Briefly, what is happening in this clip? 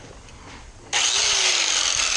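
A handheld electric rotary grinder grinding screws flush inside a Yamaha Banshee clutch cover. A few handling clicks come first.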